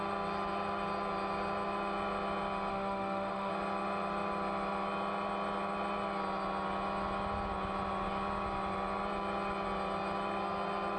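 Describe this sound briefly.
DJI Phantom quadcopter's electric motors and propellers running in a steady hover, heard up close from a camera mounted on the craft: a loud, even buzzing drone of several steady tones whose pitch wavers slightly as the motors hold position.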